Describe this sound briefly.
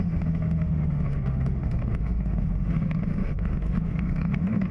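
Dirt bike engine under way on a dirt track, revving up and dropping back over and over with the throttle and gear changes, heard close up from an onboard camera with wind and dirt noise.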